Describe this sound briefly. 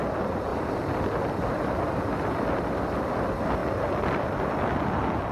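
Wind buffeting the microphone of a moving 80cc bike, over the small engine running steadily at cruising speed.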